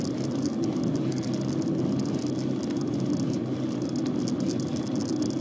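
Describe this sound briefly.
Steady wind and tyre noise from a bicycle rolling along an asphalt road.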